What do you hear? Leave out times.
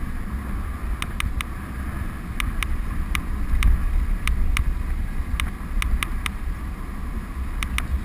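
Road bike free-wheeling on a tarmac lane.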